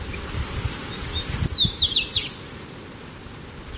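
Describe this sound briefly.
Male double-collared seedeater singing.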